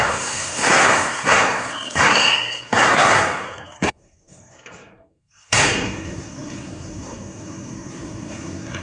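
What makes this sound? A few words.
plastic bag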